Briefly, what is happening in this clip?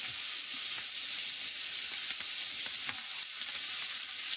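Strips of meat frying in oil in a pan over a portable gas burner: a loud, steady sizzling hiss.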